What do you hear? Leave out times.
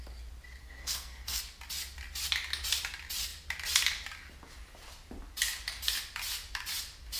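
Aerosol can of clear coat spraying in many short hissing bursts with brief gaps between them, over a steady low hum.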